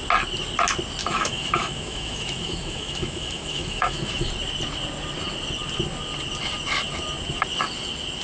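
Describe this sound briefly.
Steady high-pitched chirring of insects, with scattered sharp clicks and taps, several in quick clusters.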